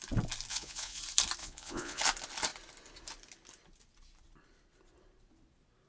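Foil wrapper of a trading card pack being torn open and crinkled as the cards are pulled out: a run of sharp crackles for about three and a half seconds, then fading away.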